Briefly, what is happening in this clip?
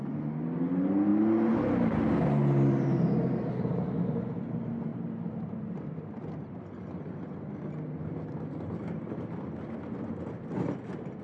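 A car accelerating past at a city intersection.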